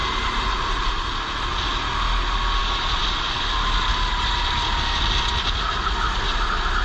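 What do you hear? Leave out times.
Go-kart engine running under the driver, its pitch rising and falling with the throttle through the corners, with other karts running close by and heavy wind rumble on the helmet-mounted microphone.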